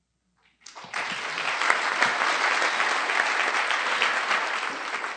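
Audience applauding, a dense patter of many hands clapping that starts about half a second in and keeps going.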